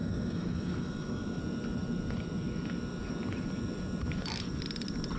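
Steady high chirring of night insects, crickets or similar, over a low background hiss. Near the end come a short sharp sound and then a cluster of louder sudden noises as a fish is brought up at the dock.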